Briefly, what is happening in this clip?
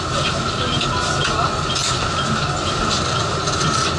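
Steady hum inside a stopped JR West 227-series electric train car, a low rumble with a thin held tone from the car's running equipment, with a few light clicks and knocks scattered through it.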